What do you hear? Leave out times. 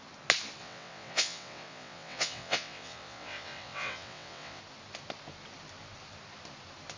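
Hands handling chocolate biscuits and a stainless steel cup.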